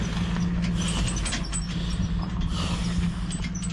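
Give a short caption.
An off-road vehicle's engine running steadily at low speed, with scattered ticks and crunches over it.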